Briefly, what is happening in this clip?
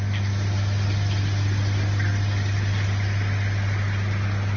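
Spray booth running: a steady electric hum from its fan motor over a rushing flow noise.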